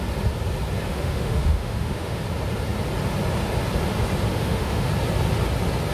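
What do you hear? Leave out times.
Waterfall running, a loud steady rush of falling water.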